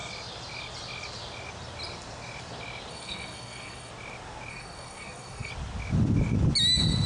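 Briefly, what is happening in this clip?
Killdeer calling.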